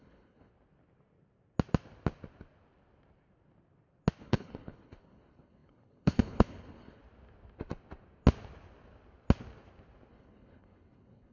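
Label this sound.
fireworks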